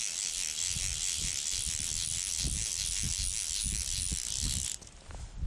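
Fly reel's click-and-pawl drag ticking rapidly as line is reeled in, stopping about five seconds in. Wind buffets the microphone throughout.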